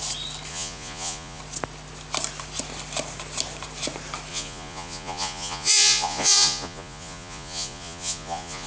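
Small dog licking frothed milk out of a paper cup: soft wet lapping and clicks throughout. About six seconds in come two loud, short pitched sounds about half a second apart.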